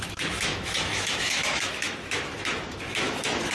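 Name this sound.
chain-link fence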